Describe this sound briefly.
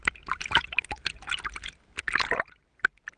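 Underwater sound picked up by a speargun-mounted camera as a freediver dives.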